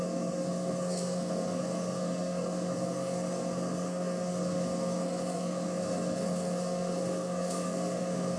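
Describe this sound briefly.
Steady background hum of room and equipment noise.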